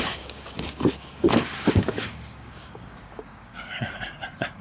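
Running footsteps on grass, heavy regular footfalls for the first two seconds or so, then slowing and going quieter; near the end a quick series of short rustling strokes.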